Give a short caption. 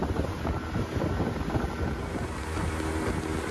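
Honda BF15 four-stroke outboard motor running steadily under way, driving an inflatable boat, with wind buffeting the microphone and water rushing past the hull.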